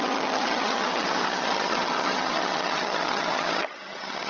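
Norwood portable sawmill's engine running steadily. Near the end a sharp click, after which the sound briefly drops and swells back up.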